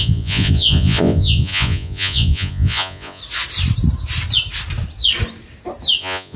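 A stiff broom scrubbing a wet floor in quick repeated strokes, while chickens give short high calls, each falling in pitch, over and over.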